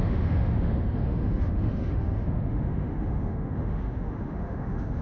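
Wind rushing hard over a paratrooper's helmet-camera microphone during the jump: a steady, dense buffeting heaviest in the low end.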